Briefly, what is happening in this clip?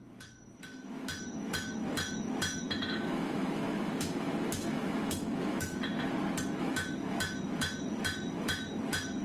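Hand hammer striking a red-hot steel blade on an anvil: a long run of regular blows, each with a bright metallic ring.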